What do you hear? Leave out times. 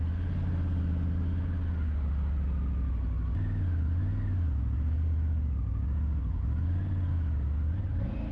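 Triumph Tiger 900 Rally's three-cylinder engine running as the bike pulls away and rides at low speed, its pitch rising and falling with the throttle.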